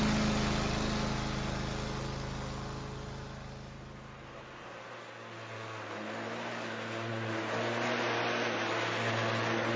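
Lawn mower engine running steadily, fading to its quietest about four and a half seconds in and then growing louder again.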